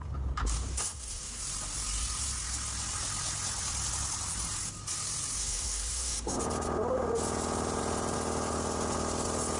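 Pneumatic paint spray gun hissing as it sprays a coat of blue paint, with a few short breaks where the trigger is let off. About halfway through, a motor starts and runs with a steady hum underneath.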